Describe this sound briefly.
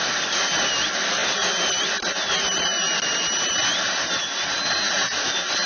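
High-speed dental handpiece whining as its bur cuts an upper central incisor during crown preparation. Its high pitch dips each time the bur bears on the tooth and climbs back again, over and over.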